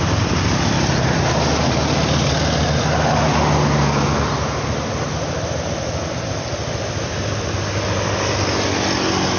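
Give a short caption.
Motorcycle riding along a road.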